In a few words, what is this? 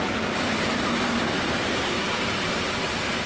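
train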